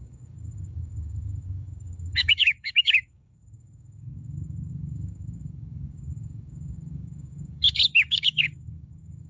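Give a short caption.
Sooty-headed bulbul calling.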